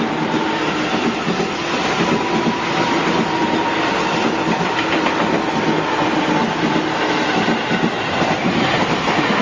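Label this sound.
railroad crossing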